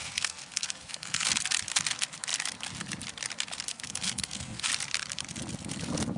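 Plastic instant-ramen packet crinkling and rustling in the hands as it is opened and the noodle block pulled out, with wind buffeting the microphone.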